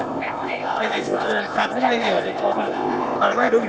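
Several men talking over one another: crowd chatter in a busy market hall.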